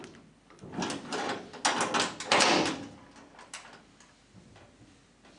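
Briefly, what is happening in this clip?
Irregular clunks, clicks and scrapes of a metal mounting bracket and loose washers and nuts being handled and set in place on a plastic truck bed liner, in short bursts with brief pauses between.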